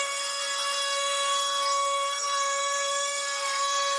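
Dremel rotary tool mounted in a Dremel 335 plunge router attachment, running at high speed with a steady high-pitched whine while its small piloted router bit cuts a profile along the edge of a thin wooden strip. The motor pitch holds steady under the light cut.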